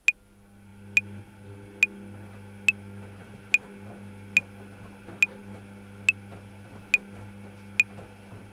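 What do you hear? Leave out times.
Metronome clicking at 70 beats per minute.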